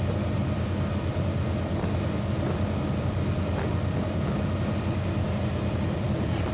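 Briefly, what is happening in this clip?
Boat engine running steadily at speed, mixed with the rush of water churned up in its wake.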